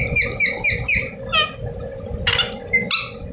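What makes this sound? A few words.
parakeet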